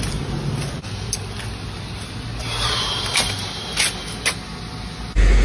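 Footsteps in slider sandals on an outdoor path: a few faint scuffs and clicks over a low background rumble. About five seconds in, the sound jumps suddenly to a much louder, steady low rumble.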